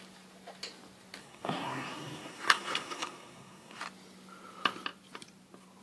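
Scattered clicks and light taps of a hand handling wires and components inside an open bench power supply, the sharpest click about two and a half seconds in, over a faint steady low hum.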